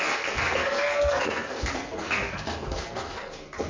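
Small audience applauding, dense clapping that fades and thins out toward the end.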